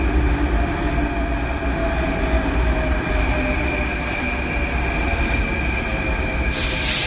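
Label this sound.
subway train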